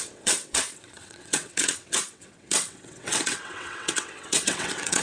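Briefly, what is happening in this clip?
Two Beyblade Burst tops clashing again and again on a plastic stadium floor.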